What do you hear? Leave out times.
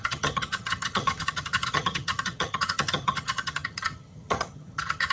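Fast touch typing on a computer keyboard at about 67 words per minute: a rapid, steady stream of key clicks with a few brief pauses.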